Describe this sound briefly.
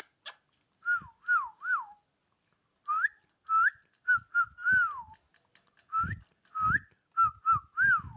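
Ringneck parrot whistling in several short phrases of quick, wavering notes that glide up and down, between runs of sharp clicks.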